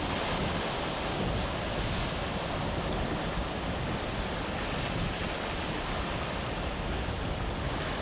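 Waves breaking and washing over a rocky shoreline, under steady wind noise on the microphone.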